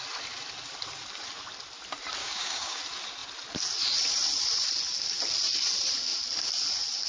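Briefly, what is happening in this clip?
Chicken karahi sizzling in a metal pot as yogurt is stirred into the hot curry, with a few sharp clinks of the spoon against the pot.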